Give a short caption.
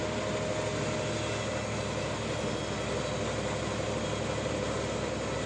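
Large band sawmill running, its blade cutting through a wide trembesi (rain tree) slab: a steady mechanical drone with a constant whine.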